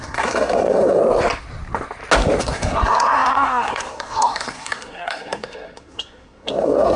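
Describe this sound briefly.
Skateboard wheels rolling over stone paving in repeated short runs, with sharp clacks of the tail popping and the board slapping down on stone several times.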